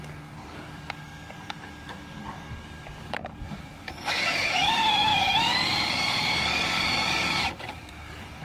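Team Associated DR10M RC drag car's Fantom ICON 3.5 brushless motor whining at high revs for about three seconds, from about three and a half seconds in, as the rear tires are spun to heat them before a pass; the pitch dips briefly mid-way and the whine cuts off suddenly. Before it, a few light clicks and one sharp click.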